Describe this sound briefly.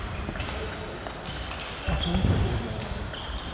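Table tennis balls clicking off bats and tables, many rallies overlapping across a busy sports hall, with players' voices talking in the background.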